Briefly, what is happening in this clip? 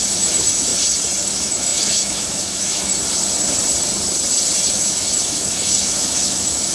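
Helicopter running steadily: engine and rotor noise with a steady high whine over it.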